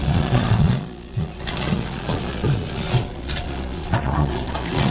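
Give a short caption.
Zettelmeyer 602 wheel loader's diesel engine working under load as the bucket digs into soil and roots, its note swelling and dropping in repeated pulses. Short scraping and cracking clatter comes from the bucket breaking through the ground.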